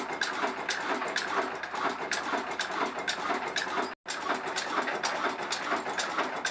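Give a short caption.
Old Ruston Hornsby stationary diesel engine running steadily, with an even, rapid clatter of ticks from its valve gear and fuel pump.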